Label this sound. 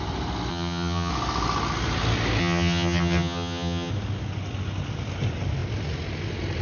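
truck engine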